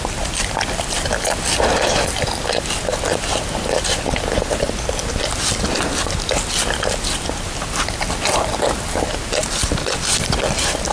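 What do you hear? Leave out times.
Akita dog eating from a plastic food bowl.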